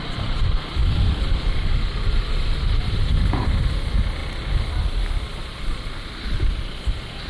Wujiang St., Jincheng Township - Walking in the Street
Walking in the Street